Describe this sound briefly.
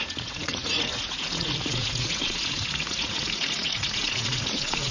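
Dried moray eel pieces sizzling steadily as they deep-fry in hot oil in a metal wok, stirred with a metal ladle.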